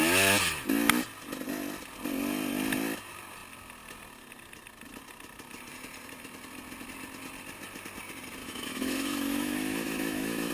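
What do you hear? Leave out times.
Enduro dirt bike engine ridden on a trail, revving in repeated bursts as the throttle is opened and closed, the pitch rising under each burst and dropping back to a quieter low run between.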